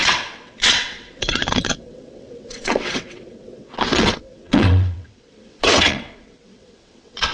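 A quick series of about ten separate metal clunks, clicks and rattles, one every second or so: a chainsaw being clamped onto an arm stump and straps and buckles fastened.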